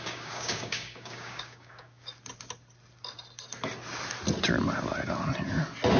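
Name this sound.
saw chain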